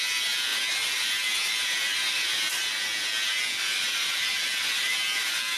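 Electric hair clippers buzzing steadily as they cut a child's hair, with a short click about two and a half seconds in.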